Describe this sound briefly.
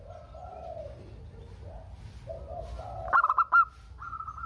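Zebra dove singing.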